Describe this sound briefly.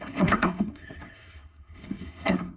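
Metal clicks and knocks of a 10-inch adjustable wrench being fitted to and worked on a truck's oil pan drain plug.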